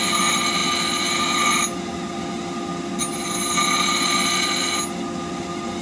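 Bench grinder running steadily while a steel woodturning-tool blade is ground on its wheel, a high ringing grind. The grind stops twice as the blade is lifted off, about one and a half seconds in and again about four and a half seconds in, then starts again.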